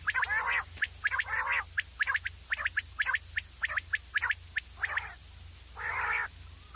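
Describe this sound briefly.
Common quail calling.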